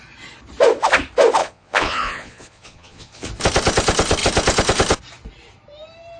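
A rapid, even rattle of sharp pulses, about a dozen a second, lasting about a second and a half, like machine-gun fire. Short voice sounds come before it.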